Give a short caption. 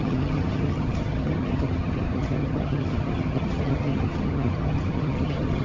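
Steady low rumble of a car travelling at highway speed: tyre and engine noise, unchanging throughout.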